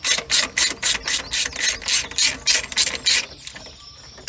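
Socket ratchet rasping in quick, even back-and-forth strokes, about four a second, as a new spark plug is run down into the cylinder head. It stops about three and a half seconds in.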